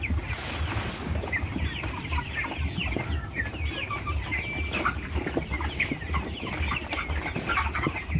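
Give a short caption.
A large flock of hens clucking and chattering all at once in a busy, continuous babble.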